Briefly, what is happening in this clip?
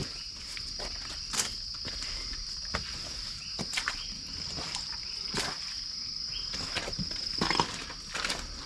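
Footsteps on a muddy, overgrown jungle trail: irregular steps, knocks and rustles of brushing through vegetation, over a steady high-pitched insect drone.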